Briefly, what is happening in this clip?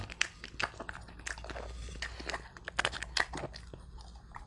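French Bulldog chewing apple.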